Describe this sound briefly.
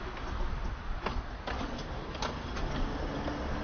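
A narrow-gauge (2 ft 9 in) electric tramcar running along its track, heard from the top deck: a steady rumble with scattered sharp clicks from the wheels on the rails.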